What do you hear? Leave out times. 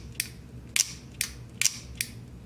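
Plastic shutter mechanism of a Gakkenflex twin-lens reflex camera kit being worked by thumb, test-fired after assembly.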